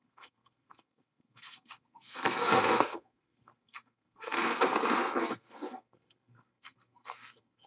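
Close-miked eating of instant ramen noodles and radish kimchi: two loud eating noises, each about a second long, about two and a half and four and a half seconds in, with quieter mouth sounds and light chopstick clicks between.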